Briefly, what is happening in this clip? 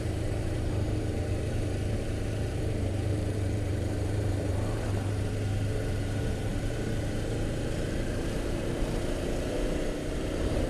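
Motorcycle engine running steadily while riding.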